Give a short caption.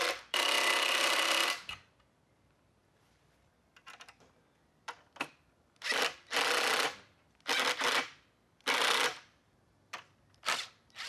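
Cordless impact driver run in about a dozen short bursts.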